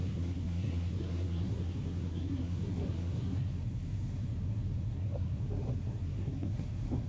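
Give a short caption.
Fishing vessel's engine running steadily at speed: a deep, even drone, with the rush of wind and water under it.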